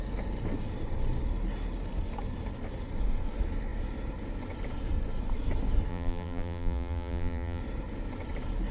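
Low rumble inside the cabin of a 2019 Mercedes-Benz G-Class creeping over a rough forest track: engine and tyres over uneven ground, swelling and easing every second or two, with a couple of light clicks.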